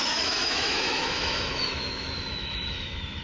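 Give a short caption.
Radio-controlled foam L-39 jet's 110 mm electric ducted fan, driven by a Hacker 780kv motor, whining as the model makes a pass.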